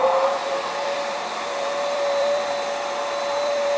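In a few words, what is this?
balloon pump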